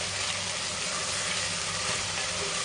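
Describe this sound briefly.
Finely chopped onions sizzling steadily in hot oil in an aluminium pot. A wooden spatula stirs them, with a few light clicks as it scrapes and taps the pot.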